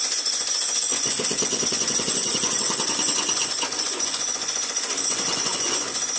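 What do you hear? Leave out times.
Hydraulic breaker hammer on a John Deere 50D compact excavator pounding concrete.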